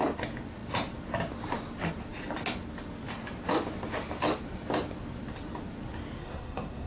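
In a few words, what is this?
computer parts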